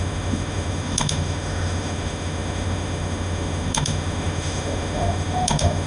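Computer mouse button clicking three times, a couple of seconds apart, each a quick press-and-release double click, over a steady low hum.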